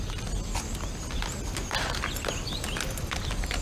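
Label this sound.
ambience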